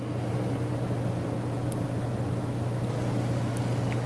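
A steady low hum with a hiss over it, swelling slightly in the first half second and then holding level.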